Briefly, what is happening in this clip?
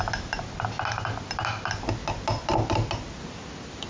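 A fork beating a raw egg in a small glass bowl.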